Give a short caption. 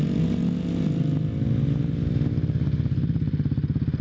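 Small youth quad bike's engine running and revving as it is ridden, its pitch rising and falling with the throttle.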